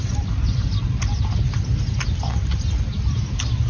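Sharp, irregular clicks and snaps of crisp fresh vegetables being broken off and bitten into, over a steady low rumble of wind on the microphone.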